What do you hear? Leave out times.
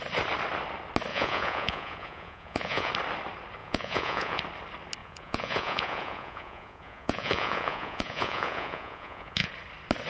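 Brothers Pyrotechnics Fire One single-ignition firework cake firing: a couple of small pops.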